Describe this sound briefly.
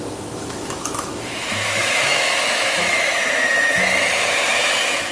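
Electric hand mixer running steadily, its beaters whipping a thin creamy mixture in a glass bowl.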